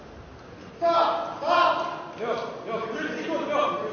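About a second of quiet hall ambience, then a man's voice talking or calling out in a large hall, in short phrases, until the end.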